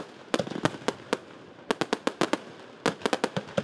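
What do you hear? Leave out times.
Fireworks display.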